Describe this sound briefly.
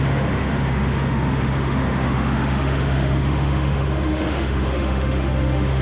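Diesel engine of a dump truck running steadily close by, a constant low hum with small shifts in pitch.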